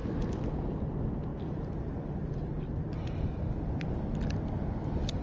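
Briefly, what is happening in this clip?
Steady low outdoor rumble of wind and surf, with a few faint clicks as metal fish-grip pliers work a hook out of a small halibut on the rocks.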